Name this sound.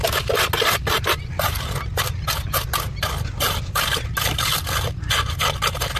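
trowel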